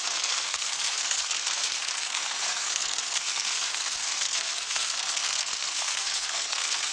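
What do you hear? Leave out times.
Small hailstones falling steadily on a wooden deck and the ground around it: a dense, even hiss of countless tiny impacts that does not let up.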